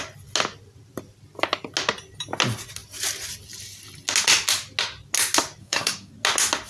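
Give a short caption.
Irregular clicks, knocks and short rustling noises of a dirty car carburetor body being handled and turned over a bucket while it is cleaned.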